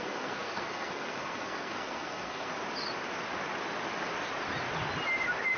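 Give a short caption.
Shallow mountain stream running over flat rock slabs: a steady rush of water.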